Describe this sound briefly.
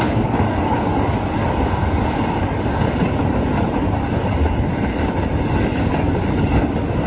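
Intermodal freight train's double-stack well cars and trailer-carrying cars passing at about 70 mph: a loud, steady rumble and rattle of steel wheels on rail, with occasional wheel clicks.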